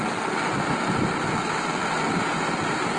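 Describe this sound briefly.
Hand-held propane torch burning with a steady hiss.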